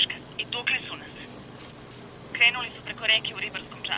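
A person's voice heard over a telephone line, thin and narrow, in short phrases with pauses, over a faint steady low hum.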